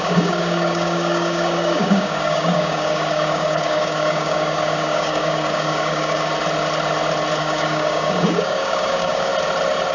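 Harbor Freight 7x10 mini-lathe with a CNC conversion running while cutting an M6x1 thread: the spindle drive hums steadily, and twice a stepper-motor whine rises in pitch, holds, then falls as the carriage moves, the second time higher in pitch.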